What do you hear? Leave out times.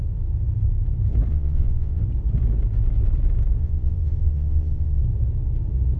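A car driving along an unpaved dirt road: a steady low rumble of engine and tyres, with scattered small clicks and knocks over the rough surface.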